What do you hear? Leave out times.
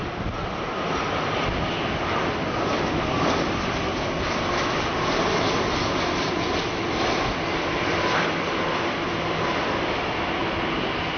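Airbus A330-300's Rolls-Royce Trent 700 turbofan engines on final approach and flare: a steady jet rush with a few held whining tones through it.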